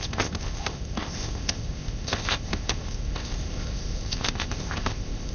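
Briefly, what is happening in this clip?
Footsteps on the forest floor: irregular short crackles and rustles as someone walks, over a low rumble of wind on the microphone.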